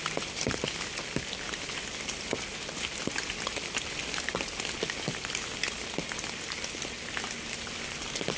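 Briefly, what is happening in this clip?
Steady rainfall hissing, with individual raindrops landing nearby as sharp ticks at irregular intervals.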